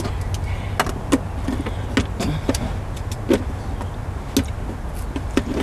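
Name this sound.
dashboard trim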